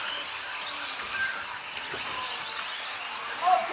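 Small electric motors of micro-scale RC race cars whining as they race, rising and falling in pitch, over a background of voices in the hall.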